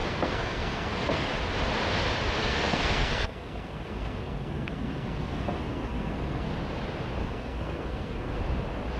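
Wind buffeting a camcorder microphone: a loud, rushing roar that drops suddenly about a third of the way in and then carries on more quietly.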